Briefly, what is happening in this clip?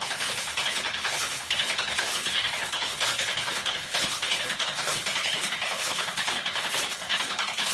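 A home-built electromagnetic ornithopter engine running steadily, its crank, swinging arms and coil mechanism making a fast, even clatter of rapid clicks.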